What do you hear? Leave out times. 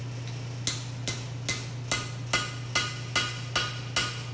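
Hand hammer forging a hot 5160 steel knife blank on an anvil.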